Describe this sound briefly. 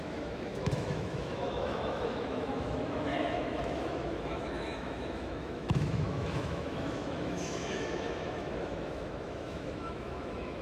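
Futsal ball kicked and bouncing on a hard indoor court.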